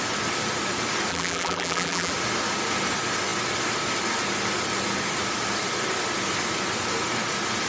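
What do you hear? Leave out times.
Large commercial dishwashing machine running.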